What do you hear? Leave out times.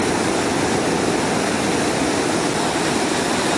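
Waterfall pouring over a rock face, a loud, steady rush of falling water.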